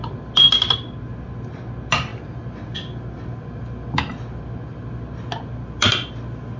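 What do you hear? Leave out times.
A metal spoon clinking against a glass bowl and small glass jars as a thick strawberry cream is spooned into the jars.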